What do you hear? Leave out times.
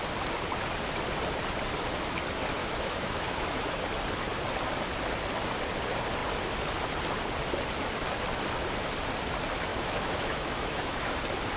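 Steady, even rushing noise that spreads across the whole range from low to high and does not change.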